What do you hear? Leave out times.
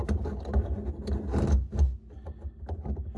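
Metal clinking and rattling of a stainless steel thumb-screw basket strainer's retaining ring and its loose screws being handled and slipped up over the threaded strainer body.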